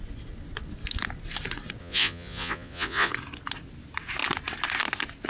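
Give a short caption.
Packaging of a coffee brew pouch crinkling and being torn open by hand.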